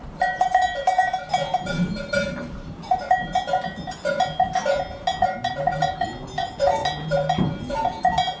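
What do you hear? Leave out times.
Metal tie chains clinking and rattling against steel stanchion pipes and the feed rail as tied dairy cows eat, a constant jangle of quick metallic clicks and ringing. The cows give a few low calls.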